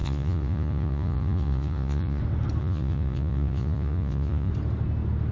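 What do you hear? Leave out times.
Steady low rumble of passenger trains running in the distance, one hauled by a diesel locomotive, with a few faint clicks over it.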